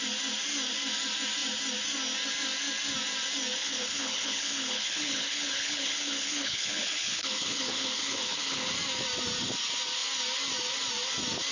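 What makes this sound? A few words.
power tools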